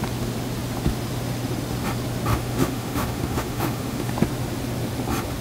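Pencil scratching on paper in short quick strokes while letters are written, starting about two seconds in, a few strokes a second. A faint steady low hum lies underneath.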